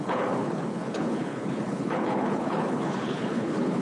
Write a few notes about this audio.
Atomic Weapons Research Establishment derelict building (LAB 1). DPA 4060 pair (30cm spacing) / SoundDevices 702.